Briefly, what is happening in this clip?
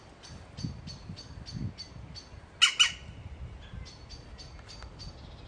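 Wild birds calling in woodland.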